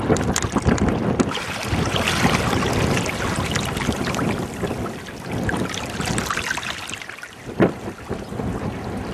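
Loud rushing wind buffeting the microphone, mixed with water washing against rocks, with one sharp thump about seven and a half seconds in; the noise cuts off abruptly near the end.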